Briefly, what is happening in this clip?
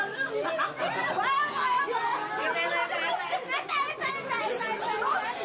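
Several people talking and shouting excitedly over one another.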